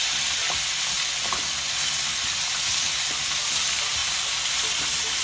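Chopped onions, sweet peppers and zucchini sizzling in hot oil in a pan, stirred with a wooden spatula that knocks against the pan a few times.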